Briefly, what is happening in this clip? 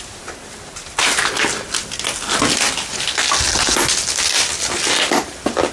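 Footsteps crunching and crackling over broken glass and scattered paper on a debris-strewn floor, in irregular bursts.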